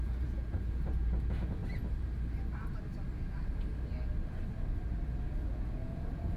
Beitou - inside the Trains
MRT Train, Sony PCM D50 + Soundman OKM II
Beitou District, 西安街二段195號